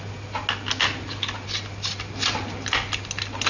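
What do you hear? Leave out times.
Small sharp plastic clicks and taps from a Logitech M705 wireless mouse's shell being handled while its screws are driven back in with a small screwdriver: an irregular run of about a dozen clicks.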